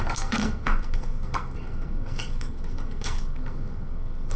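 Irregular clicks and taps of cardboard as an Upper Deck Clear Cut hockey card box is handled and its flap pulled open, a quick cluster in the first second and then scattered taps.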